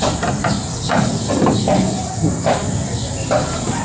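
Scattered light clicks and taps of a screwdriver working the plastic retaining clips of a pickup's chrome front grille, the loudest about a second in. A steady high-pitched hiss runs underneath.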